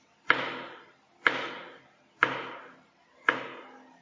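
Chef's knife slicing through a vegetable and striking a plastic cutting board: four sharp chops, about one a second, each dying away quickly.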